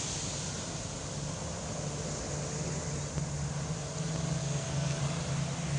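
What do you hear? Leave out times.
Ocean surf breaking and washing up the beach, with wind rushing on the microphone.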